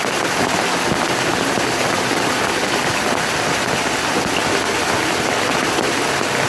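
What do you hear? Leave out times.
Steady rain falling, an even hiss with many small scattered drop ticks.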